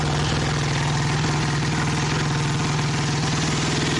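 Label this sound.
ATV engine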